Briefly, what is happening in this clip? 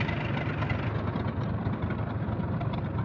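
An engine running at a steady idle throughout.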